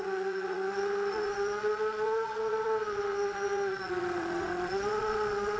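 Vortex FPV quadcopter's brushless motors and propellers whining in a hover, the pitch wavering with small throttle corrections and dipping briefly about four seconds in.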